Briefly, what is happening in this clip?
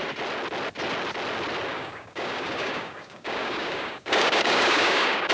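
Battle sound mix from a 1960s TV war drama.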